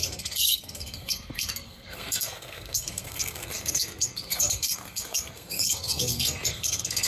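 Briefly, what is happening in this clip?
Aviary lovebirds chattering: rapid, high-pitched calls that go on without a break, swelling into louder bursts and easing off again several times.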